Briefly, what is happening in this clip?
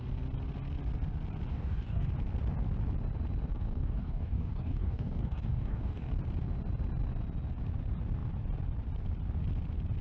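Triumph Tiger Sport 1050's three-cylinder engine pulling under acceleration.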